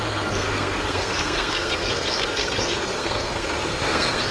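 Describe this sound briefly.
Outdoor ambience with birds calling.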